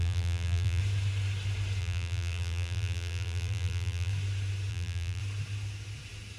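Cowboy coffee boiling over from a small kettle onto a hot camp-stove burner, hissing and sizzling steadily as it throws off steam, over a steady low hum. The hiss eases off slightly near the end.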